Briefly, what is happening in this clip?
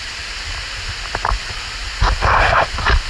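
Steady rushing of a small waterfall pouring down a narrow rock slot.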